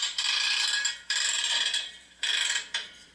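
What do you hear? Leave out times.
Hand brake on a railroad tank car being wound on.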